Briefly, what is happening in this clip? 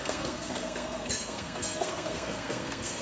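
Steady clattering street noise at a busy pedestrian crossing: a continuous rumble dense with small clicks and knocks.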